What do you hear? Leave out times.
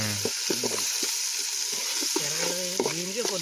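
Chopped onions and green chillies sizzling in hot oil in a metal pot while a ladle stirs them, being sautéed until golden. Voices talk in the background.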